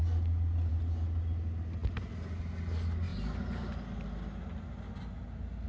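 Flatbed tow truck's engine running as it drives past, a steady low hum that drops to a lower pitch about three seconds in.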